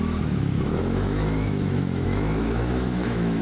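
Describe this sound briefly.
Yamaha NMAX 155's single-cylinder scooter engine running through a black aftermarket SKR racing exhaust with a small round silencer, its pitch rising and falling as the throttle is worked. The exhaust note is not too shrill but still has a clear voice.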